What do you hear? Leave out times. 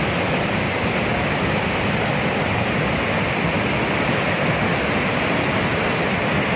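Steady rushing of the River Beas in monsoon flood, a fast, muddy torrent running high.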